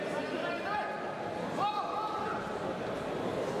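Indistinct shouted voices and chatter echoing in a large sports hall, with a couple of short calls about one and two seconds in.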